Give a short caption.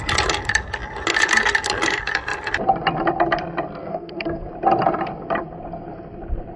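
Glass marbles rolling round the wooden bowls of a handmade wooden marble run: a fast, rattling whir with many clicks as they knock together and fall from bowl to bowl.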